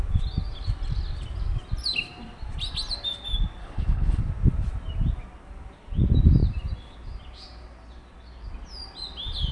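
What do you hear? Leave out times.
Small birds chirping in short, scattered calls, with a few low thumps from handling on the table.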